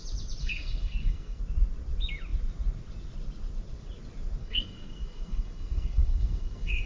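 Wind rumbling on the microphone, with scattered short bird calls over it: a fast high trill at the start, then single chirps every couple of seconds and one brief held whistle about four and a half seconds in.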